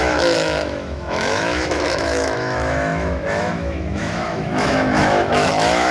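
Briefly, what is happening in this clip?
Ford Mustang's engine revving up and down over and over as the car spins donuts on wet asphalt.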